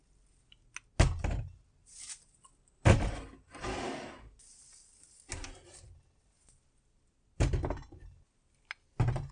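Full plastic water bottles being set down one by one on a wooden desk: five dull thuds about two seconds apart, some followed by a short rustle of plastic.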